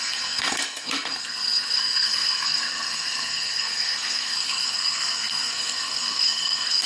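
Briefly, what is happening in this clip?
Scattered sharp metal clicks and taps as a tool adapter and bit socket are handled on a Leatherman Surge multi-tool, over a steady high-pitched pulsing whine.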